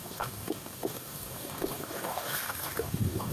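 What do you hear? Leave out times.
Hands groping and sloshing in shallow muddy ditch water, with scattered small splashes and wet squelches.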